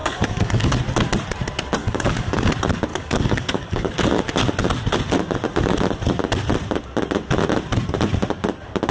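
Fireworks and firecrackers going off in rapid, continuous succession: a dense, irregular crackle of sharp bangs, many per second.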